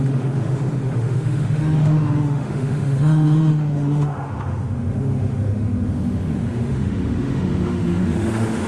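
Junior sedan race cars' engines running hard on a dirt oval, swelling as cars pass about two and three and a half seconds in, then easing to a steady drone as the pack moves away round the track.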